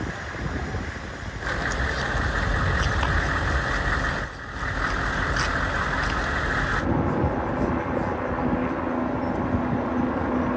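Street sound of military Humvee engines running and tyres on wet pavement, with a steady low engine hum. The sound changes abruptly twice, about one and a half and six and a half seconds in.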